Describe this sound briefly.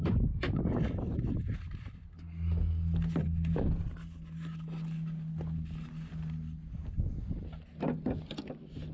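A series of knocks and clunks as a motorhome's bonnet is released from the cab and lifted open, over a steady low hum.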